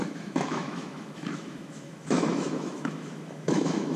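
Tennis rally: a racket strung with Signum Pro Firestorm string strikes the ball, and the ball bounces on the hard court and is struck again. Four sharp pops, each echoing in the indoor court hall, the loudest near the end.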